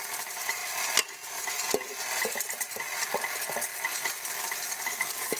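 Wire whisk beating egg yolks and sugar in a stainless steel bowl. The wires scrape and clink steadily against the metal, with frequent short clicks throughout.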